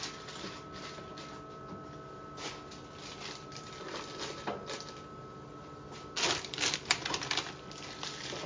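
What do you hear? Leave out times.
Containers and bottles being set back into a refrigerator's plastic door bins and shelves: scattered clatters, knocks and clinks.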